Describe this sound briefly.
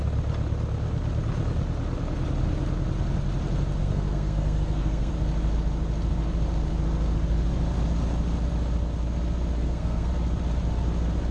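Citabria light plane's Lycoming four-cylinder engine and propeller running steadily at low power on the grass.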